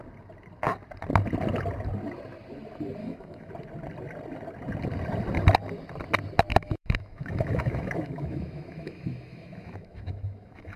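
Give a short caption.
Scuba diver's exhaled bubbles heard underwater.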